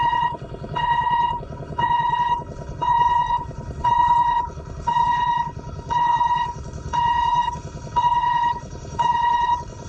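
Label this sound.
train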